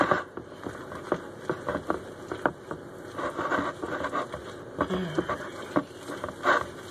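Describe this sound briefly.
A hand utensil stirring a thick flour-and-milk batter in a bowl, with quick, irregular clicks and taps against the bowl's side as the flour lumps are worked out.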